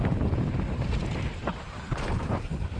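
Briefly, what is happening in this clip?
Wind rushing over a chest-mounted GoPro's microphone as a Commencal Meta HT hardtail mountain bike descends a dirt jump trail at speed, with tyres on hard-packed dirt and frequent sharp knocks and rattles from the rigid-rear bike over bumps.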